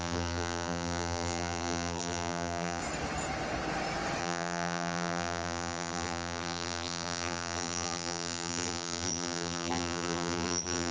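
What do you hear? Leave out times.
Modern low-floor tram running along street track and passing close by, its wheels rolling on the rails with faint thin squeals as it takes the curve.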